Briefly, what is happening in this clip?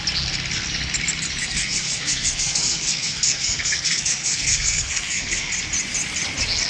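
Insects chirping steadily in high, rapid pulses, with a low steady rumble underneath.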